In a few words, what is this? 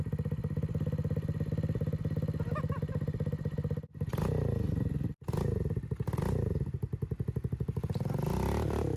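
dirt bike engine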